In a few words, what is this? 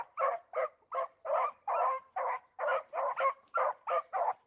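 beagle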